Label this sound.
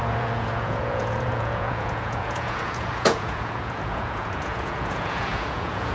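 passenger train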